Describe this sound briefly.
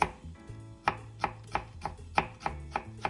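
Chef's knife cutting a cucumber on a wooden cutting board, each stroke a sharp knock of the blade on the board. A few spaced strokes come first.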